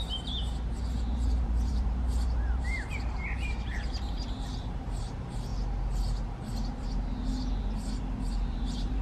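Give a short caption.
Eurasian tree sparrow nestlings giving begging calls.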